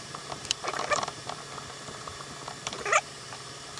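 Small metal clicks, knocks and rattles from hands and tools working the slides and tailstock of a Unimat SL1000 miniature lathe, locking the set-up. A short squeak sounds a little after three seconds in.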